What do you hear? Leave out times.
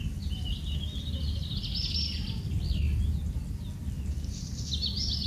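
Birds chirping and warbling in a run of high calls over a steady low hum, the hum being the loudest part.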